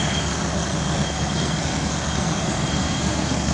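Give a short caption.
Truck-mounted water-well drilling rig running steadily: its engine and air compressor rumble under a loud, even rush of compressed air blowing water and spray up out of the borehole around the drill string, with a steady high whine.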